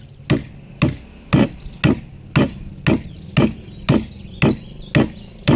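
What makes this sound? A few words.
adze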